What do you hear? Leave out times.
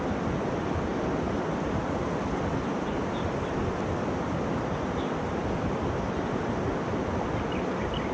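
Shallow river water flowing over a rocky bed, a steady rushing hiss, with wind buffeting the microphone as a low rumble.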